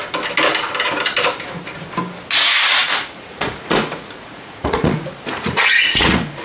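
Rear panel of a Synology DS413j NAS enclosure being handled and pushed into place by hand: a series of scrapes and rubbing with clicks and knocks. The loudest is a half-second scrape about two and a half seconds in.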